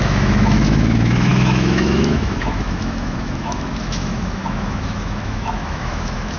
LA BAIGNOIRE DES AGITÉS/Athen's street pulse code
Athina, Greece